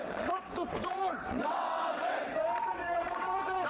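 A crowd of protesters shouting slogans in unison, with a lead voice through a megaphone, in long, held phrases one after another.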